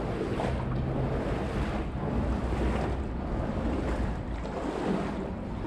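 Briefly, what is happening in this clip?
Wading footsteps splashing through shin-deep water inside a concrete box culvert.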